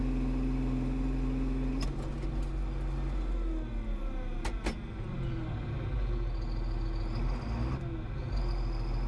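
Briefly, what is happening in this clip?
Stock-class pulling tractor's diesel engine running hard at a steady pitch as it drags the sled.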